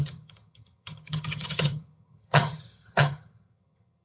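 Computer keyboard typing: quick runs of key clicks, then two louder strokes in the second half.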